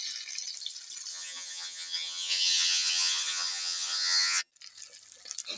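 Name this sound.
sizzling wok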